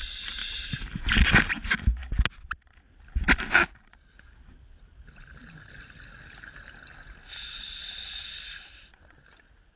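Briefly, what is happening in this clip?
Scuba diver breathing through a regulator underwater.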